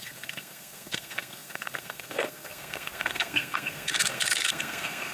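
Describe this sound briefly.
Hand work on a motorcycle's exhaust: scattered clicks, light knocks and scraping or rustling of hands, cloth and parts.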